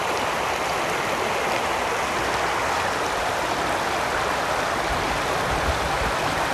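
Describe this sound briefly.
Shallow river water running over a bed of rounded cobbles, a steady, gentle rippling babble.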